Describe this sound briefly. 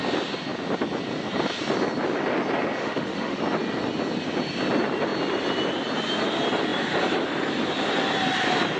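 Boeing 757-200's Rolls-Royce RB211 turbofans running at low thrust as the airliner taxis and turns on the runway: a steady rush with whining tones that drift up and down in pitch.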